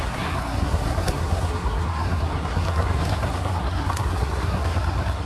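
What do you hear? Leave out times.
Vintage bus under way, its engine running with a steady low drone and road noise.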